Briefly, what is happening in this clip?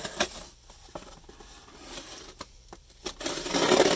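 A taped cardboard shipping box being cut open and unpacked by hand: irregular scraping, tearing and rustling of tape and cardboard flaps.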